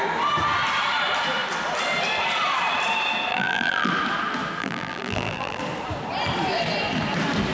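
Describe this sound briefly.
A soccer ball being kicked and bouncing on a gym's hardwood floor, with thuds throughout, under children and spectators calling out in a large gym hall.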